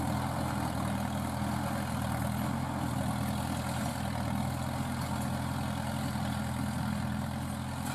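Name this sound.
tractor engine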